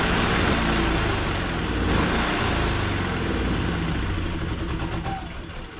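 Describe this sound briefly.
Predator 3500 inverter generator's single-cylinder four-stroke engine running steadily.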